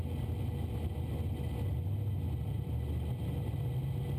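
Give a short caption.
Sand rail engine running loud and steady under power while driving over dunes, heard from inside the open cab.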